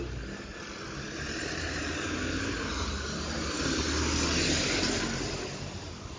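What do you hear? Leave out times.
Street traffic with a city bus passing close by.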